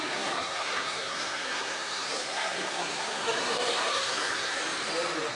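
A pack of radio-controlled modified race cars running around a dirt oval on the pace lap before the start, their motors giving a steady whirring hiss with faint rising and falling whines.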